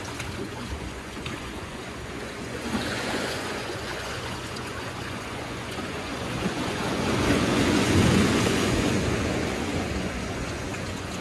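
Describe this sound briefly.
Small sea waves washing in over rocks and a pebble shore. Each wave surges up and hisses away.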